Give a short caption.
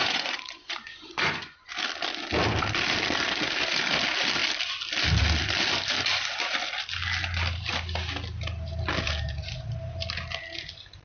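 Clear plastic packaging of an art brush set being cut and pulled open, crinkling and crackling.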